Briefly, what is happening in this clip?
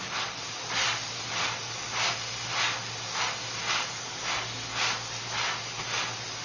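Methi paratha frying in oil on a non-stick pan, sizzling steadily.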